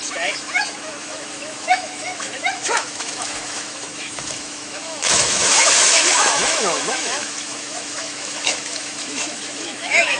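A Chesapeake Bay Retriever hits the water of a dock-diving pool with a sudden loud splash about five seconds in. The spray and sloshing carry on for a couple of seconds.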